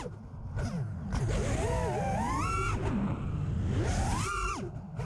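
FPV freestyle quadcopter's motors and propellers whining, the pitch swooping sharply up and down several times as the throttle is punched and chopped through flips and rolls, over a low rumble.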